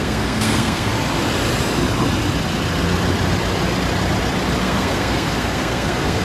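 Steady street traffic noise: car and truck engines running along the road, with wind on the phone's microphone.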